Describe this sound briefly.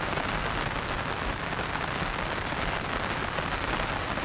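Heavy rain falling steadily, a dense even hiss with a few sharper drop hits now and then.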